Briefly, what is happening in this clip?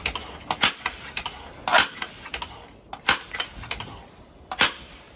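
Benjamin 397S pump air rifle being cocked and dry-fired over and over.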